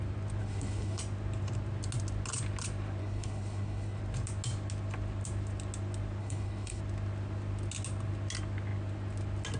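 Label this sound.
glass removal tool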